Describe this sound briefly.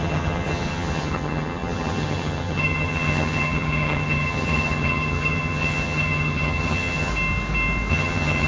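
CSX diesel locomotive's engine rumbling as it rolls slowly toward the camera.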